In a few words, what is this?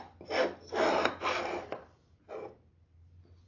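marker pen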